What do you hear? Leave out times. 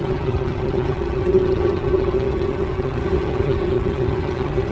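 Self-propelled forage harvester chopping standing corn for silage, heard from inside the cab: a steady machine drone with a constant humming tone.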